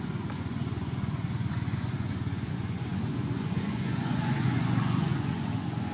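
Steady low rumble of motor traffic, swelling a little about five seconds in.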